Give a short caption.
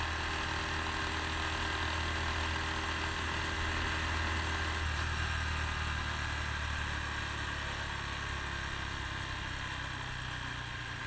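Honda Super Cub C125's single-cylinder four-stroke engine running steadily at cruising speed, heard from the rider's seat.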